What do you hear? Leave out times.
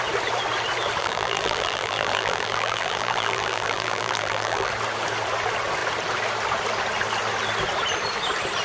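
Mountain stream running steadily.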